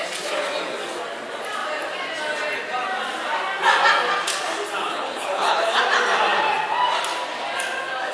L'Aquila, Cantoni Portici - 2017-06-08 10-Portici Quattro Cantoni
Ripresa in nottura
L'Aquila AQ, Italy, 8 June 2017, 23:50